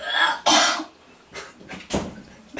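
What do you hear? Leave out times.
A woman coughing and retching over a toilet bowl after heavy drinking.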